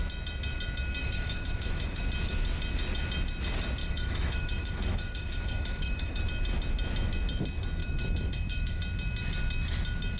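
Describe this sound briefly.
Freight cars of a long freight train rolling past: a steady rumble of steel wheels on the rails with scattered clicks as the wheels cross rail joints. A crossing bell rings rapidly over it.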